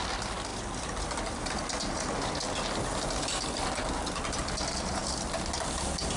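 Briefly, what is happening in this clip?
Sausages sizzling on a gas barbecue grill, a steady hiss with a few sharp clicks as they are turned with tongs.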